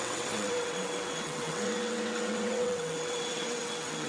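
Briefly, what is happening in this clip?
Upright bagless vacuum cleaner running on carpet: a steady whirring whine with a lower tone that keeps rising and falling as it is pushed back and forth.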